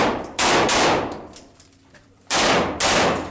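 Five handgun shots in a tunnel: one at the start, then two quick pairs, about half a second in and near two and a half seconds in. Each shot rings on in a long echo off the tunnel walls.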